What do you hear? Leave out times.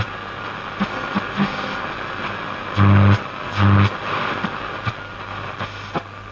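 Loewe-Opta Magnet 3737W tube radio's loudspeaker giving out static, hiss and crackle as the medium-wave band is tuned.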